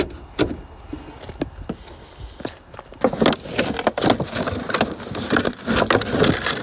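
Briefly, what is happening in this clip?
Handling noise: scattered clicks and knocks.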